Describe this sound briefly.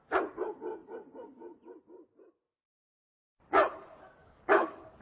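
A dog barking over and over in quick runs.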